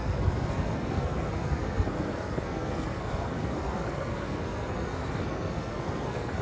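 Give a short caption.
Steady wind rushing on the microphone over a wet road.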